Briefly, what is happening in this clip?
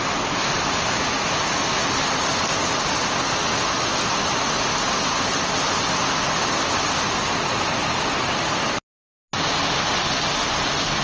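Heavy rain pouring down onto wet paving and puddles: a steady, even hiss of downpour.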